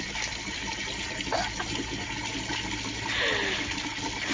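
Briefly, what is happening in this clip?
Steady rushing noise like running or splashing water.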